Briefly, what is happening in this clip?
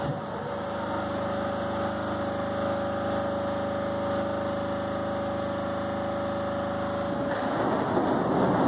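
Donkey engine driving the hydraulic tipping gear runs steadily with a held whine as the container is raised.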